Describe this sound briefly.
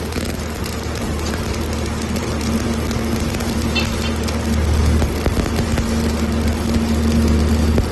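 Stick (shielded metal arc) welding: the electrode's arc crackling steadily as a bead is laid, over a steady low hum.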